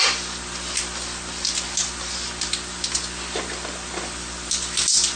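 Hands rubbing an adhesive transfer strip into a rubber tire's sidewall: a loud squeak falling in pitch, in two parts, right at the start, then faint scattered ticks and rubs, and a short hiss of rubbing near the end.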